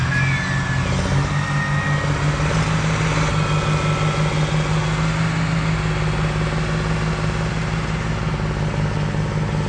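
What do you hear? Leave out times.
John Deere 8530 tractor's diesel engine running steadily under load while pulling an 11-shank V-ripper subsoiler.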